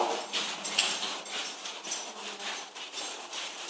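A ballpoint pen scratching on paper on a wooden table in short, irregular strokes, after a brief louder sound right at the start.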